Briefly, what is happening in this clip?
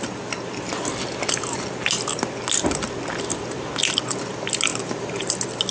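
A person chewing and biting into a taco bowl, with crisp crunches from the hard-shell tortilla bowl. A louder run of crunches comes late on.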